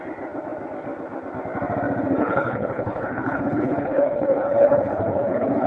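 Motor vehicle engine running on the road, with a steady, rough drone that grows louder about two seconds in.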